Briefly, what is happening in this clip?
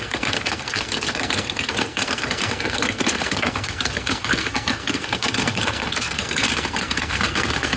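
Rain falling on an umbrella held overhead: a dense, irregular tapping of drops that keeps on steadily.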